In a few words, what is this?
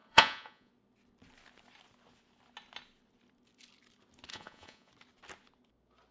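paper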